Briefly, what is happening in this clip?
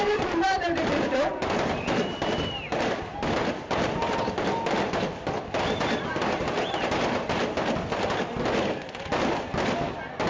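A dense, continuous run of sharp pops and cracks over shouting voices.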